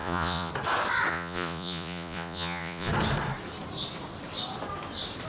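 Birds calling: a few harsh calls among many short, high chirps, with one sweeping call about two and a half seconds in.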